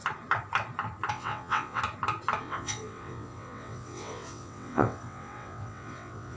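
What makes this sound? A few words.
spoon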